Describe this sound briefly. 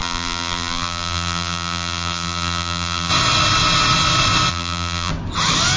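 Cordless drill drilling out the heads of faulty rivets in an aluminium wing spar, in three long runs of steady whine. Short knocks and clicks come in the gaps between the runs.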